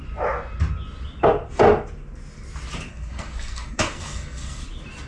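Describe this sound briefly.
Scattered knocks and clacks of a long metal level and a plastic speed square being set against timber wall studs and the concrete floor while checking the corner for square, over a steady low hum.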